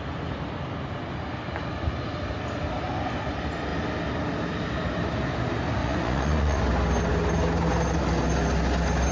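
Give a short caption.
Road traffic passing close by on a busy avenue.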